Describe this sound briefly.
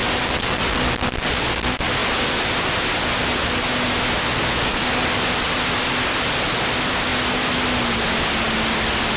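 Loud, even static hiss from an analog FPV video link's audio channel.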